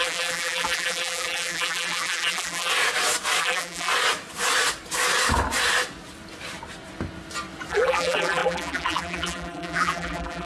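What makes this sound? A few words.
sponge scrubbing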